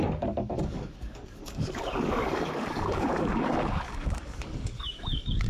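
Water sloshing and knocking around a kayak, with wind rumbling on the microphone. A bird gives several short, high chirps near the end.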